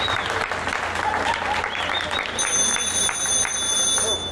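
Sparse audience clapping, irregular claps a few per second that die away near the end, with a thin high steady tone sounding on and off alongside.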